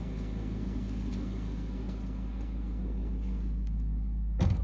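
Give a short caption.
2014 Ford Mustang GT's 5.0-litre Coyote V8 idling steadily.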